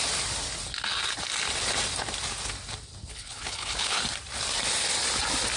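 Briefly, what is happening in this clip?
Bamboo leaves and dry litter rustling and crunching as someone pushes into a bamboo clump.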